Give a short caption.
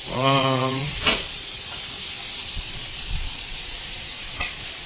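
Food frying in a pan on the stove: a steady sizzling hiss with a few light clicks, like a utensil tapping the pan.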